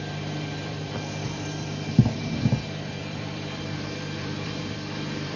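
Front-loading washing machine drum spinning with a bath mat inside, a steady motor hum with a faint high whine. About halfway through there is a sharp knock, then two more close together half a second later.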